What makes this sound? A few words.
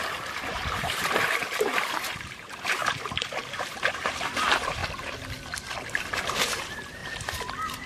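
fish splashing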